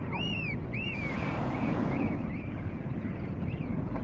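Seabirds calling over open water, with two sharper arched calls about half a second and a second in. A rushing whoosh of a nearby humpback whale's blow swells about a second in and fades within a second or so, over steady wind and sea noise on the microphone.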